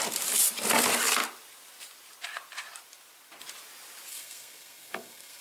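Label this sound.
plastic wrapping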